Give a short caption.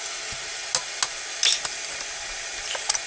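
Scattered small metallic clicks and taps from bolts, a spacer and the steel seat-mounting bracket being handled and fitted by hand to a race seat's subframe.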